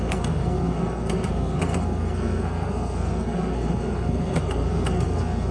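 Skill game machine clicking: sharp clicks in small clusters of two or three, over a steady low hum and a faint steady tone.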